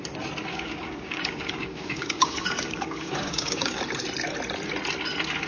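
Restaurant background noise: a steady hum under a rush of running water, with scattered light clinks of tableware and one sharper clink about two seconds in.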